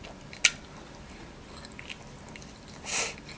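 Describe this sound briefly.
Close-miked mouth sounds of a person chewing and biting a cheeseburger, with soft, scattered wet clicks and smacks.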